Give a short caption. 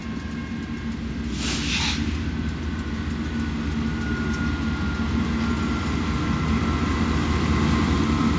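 Multi-chime air horn of a GE Dash 9-44CW diesel locomotive sounding as the train approaches.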